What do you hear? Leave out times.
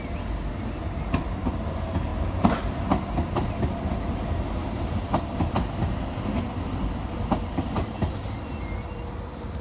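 Tyne and Wear Metrocar train passing on the line: a steady rumble with a steady hum, growing louder.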